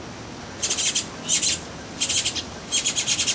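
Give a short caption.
Goldfinch nestlings begging in the nest: about a dozen short bursts of rapid, buzzy high-pitched calls, with a few single short chirps before and after.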